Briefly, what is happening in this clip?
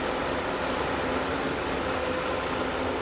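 Volvo EC480D L crawler excavator's diesel engine running steadily under working load as it digs and swings a bucket of soil.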